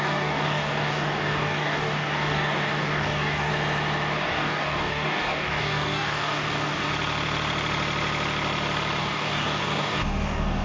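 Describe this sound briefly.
Wood-Mizer LT40 hydraulic portable sawmill running steadily under power, a loud engine drone. Its tone shifts abruptly a few times.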